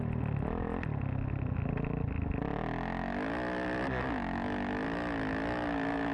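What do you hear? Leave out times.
Suzuki DR-Z400S bored out to 440, a single-cylinder four-stroke with a full Yoshimura off-road exhaust, being ridden hard off road. The engine revs up and drops back over and over as the throttle is opened and closed and gears are changed.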